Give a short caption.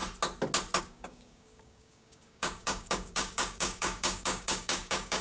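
Ratchet wrench clicking as it loosens the 3/8-inch square drain plug of a rear differential. There are a few short runs of clicks.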